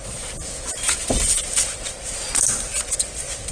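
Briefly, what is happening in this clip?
Glow plug wiring harness being worked up out of its cavity on a Volkswagen ALH TDI diesel by a gloved hand. Faint rustling and scraping of the wires, a soft knock.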